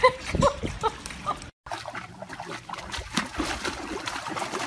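A puppy giving short whimpering cries while held paddling in pool water. After a sudden break about two seconds in, water splashing and sloshing as a puppy paws and dips at a pool's edge.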